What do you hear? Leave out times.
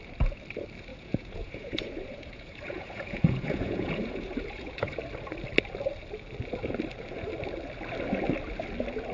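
Underwater sound of sea water surging among rocks: irregular gurgling swells.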